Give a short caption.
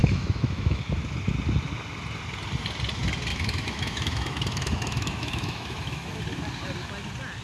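De Havilland Tiger Moth biplane's Gipsy Major four-cylinder engine running as the aircraft rolls across the grass after landing.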